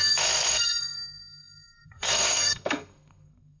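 Desk telephone ringing twice, the second ring cut short, then a short click as the receiver is picked up.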